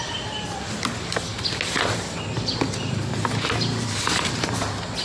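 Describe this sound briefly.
Sheets of printed paper being lifted, flipped and shuffled on a desk, giving a string of short, sharp crackles and taps, about eight in all, over a faint steady background with faint chirps.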